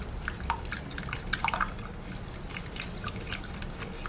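Egg, milk and chopped-vegetable mixture being beaten in a bowl: faint, irregular light clicks of the utensil against the bowl, about two or three a second, with liquid sloshing.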